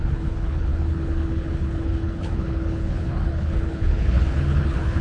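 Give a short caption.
Motor vehicle engine running close by in street traffic.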